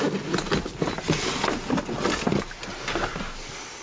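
Handling noise: light plastic knocks, clicks and rustling as a cordless DeWalt impact wrench and its battery pack are picked up and brought together by hand.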